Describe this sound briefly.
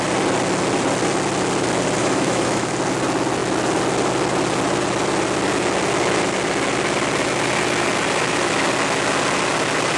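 AT-6 Texan's Pratt & Whitney R-1340 radial engine and propeller heard from inside the cockpit, running steadily under power through aerobatic manoeuvres, with a faint whine that drifts slightly in pitch.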